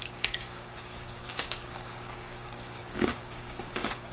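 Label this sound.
cracker chewing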